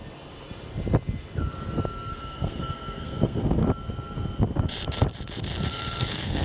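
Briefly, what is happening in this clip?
Wind rumbling and buffeting on the microphone.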